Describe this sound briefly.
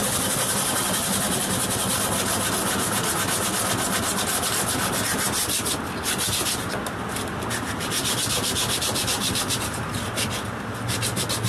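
Fibreglass being sanded: a steady hissing rub in long runs, broken by a few short pauses.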